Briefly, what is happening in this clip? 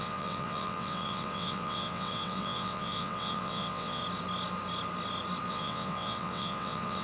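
Crickets chirping in a fast, even pulse over a steady hum and whine.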